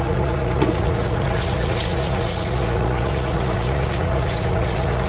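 Fishing boat's engine running steadily, with liquid poured from a steel bowl into a pot of marinated fish, splashing and sloshing as a hand mixes it from about one and a half seconds in.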